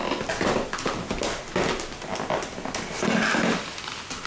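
Handling of a small cardboard advent calendar box and the packet inside: scattered light taps, clicks and rustles as it is taken out and opened.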